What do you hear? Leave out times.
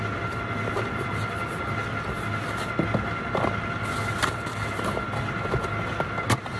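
Steady drone of warehouse conveyors and machinery with a constant high whine, broken by a few sharp clicks and knocks as items are packed into a cardboard box.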